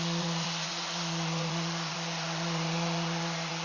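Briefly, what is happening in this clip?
A Mirka Deros random orbital sander runs steadily across a plywood panel with 180-grit paper: a steady hum over the hiss of the disc on the wood.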